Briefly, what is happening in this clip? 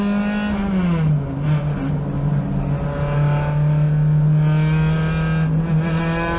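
Race car engine heard from the car's own in-car camera under racing load, its note climbing steadily through the revs.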